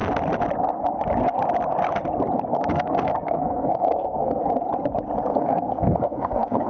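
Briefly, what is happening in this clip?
Breaking surf and rushing whitewater around a sea kayak.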